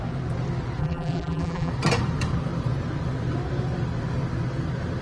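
Tamarind curry boiling hard in an aluminium pan, over a steady low hum. Two sharp clinks come about two seconds in, the second shortly after the first.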